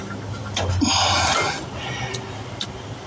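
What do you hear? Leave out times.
Small scattered clicks and taps of metal and plastic as a hand works at the fuel line quick-connect fitting on top of a truck's in-tank fuel pump module. A low steady hum runs underneath.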